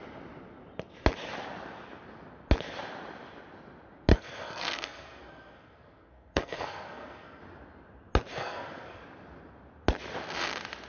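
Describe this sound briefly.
Consumer aerial fireworks launched from the ground, firing shell after shell.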